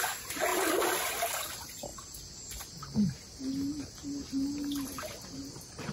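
Water splashing and sloshing as hands work in a shallow muddy stream, rinsing crushed barbasco root. The splashing dies down about one and a half seconds in, leaving only faint trickling and small splashes.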